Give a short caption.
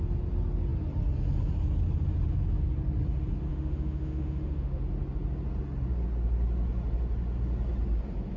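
Car engine and road rumble heard from inside the cabin while driving.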